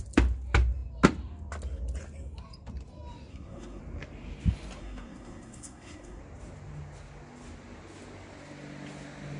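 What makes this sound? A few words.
footsteps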